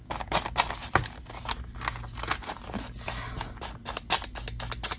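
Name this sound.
ink blending tool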